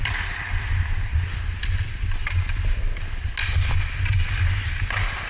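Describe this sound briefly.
Ice hockey skate blades scraping and carving on the ice in swelling strides, with sharp clacks of sticks and puck here and there, over a constant low rumble.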